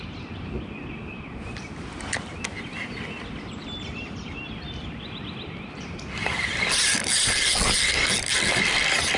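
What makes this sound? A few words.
fish splashing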